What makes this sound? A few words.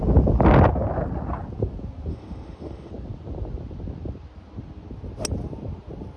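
golf shot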